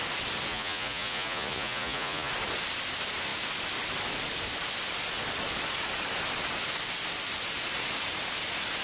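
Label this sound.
static noise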